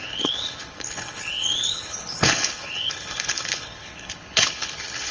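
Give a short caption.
Lumps of wood charcoal being dropped and loaded by hand into a clay furnace.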